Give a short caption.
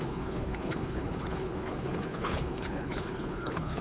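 Crisp ice cream cones crunching as they are bitten, with chewing: scattered short, sharp crunches over a steady low hum.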